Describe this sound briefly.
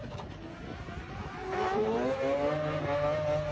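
Drift car engine revving hard, its pitch swinging up and down over and over as the car slides, with tyres squealing.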